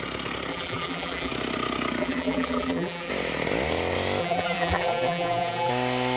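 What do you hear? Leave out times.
Chainsaw running and cutting through a fallen tree trunk into log sections.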